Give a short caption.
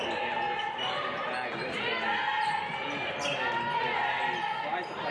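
Basketball dribbled on a hardwood gym court, repeated sharp bounces during live play, with voices echoing in the large hall.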